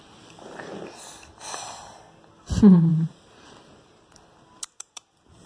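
Two soft breathy snuffles, then a short, loud vocal grunt that falls in pitch about two and a half seconds in, followed by three sharp clicks near the end.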